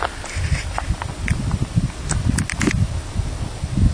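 Uneven low rumble on a handheld camera's microphone, with a few sharp clicks between about one and a half and three seconds in.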